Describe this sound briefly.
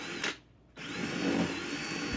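Cordless drill with a step bit boring into the plastic wall of an ammo can.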